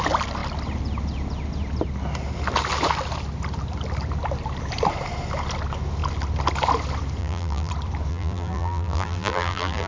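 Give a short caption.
Hooked snook thrashing at the surface beside a kayak.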